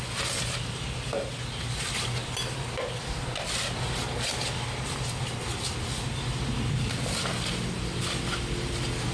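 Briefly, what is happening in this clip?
Small hand trowel scraping and scooping potting soil, with scattered light knocks and scrapes against a plastic flower pot, over a steady low rumble.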